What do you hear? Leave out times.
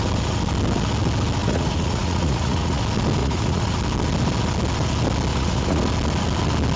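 Motorcycle engine running steadily at cruising speed, under heavy wind rush on the onboard microphone.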